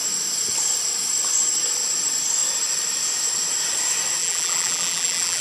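Steady, high-pitched insect chorus, a continuous shrill drone that holds an even level throughout.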